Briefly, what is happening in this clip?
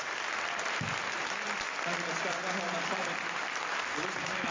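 Large theatre audience applauding, a steady dense clatter of many hands clapping.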